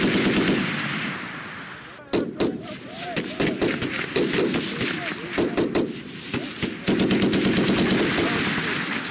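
Automatic small-arms and machine-gun fire from a firing line in rapid bursts. There are two long stretches of fast fire, one at the start and one about 6.8 seconds in, with single shots and short bursts in between.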